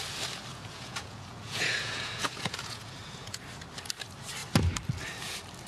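Sharp cracks and snaps of wood with scattered knocks, and one heavy thud about five seconds in.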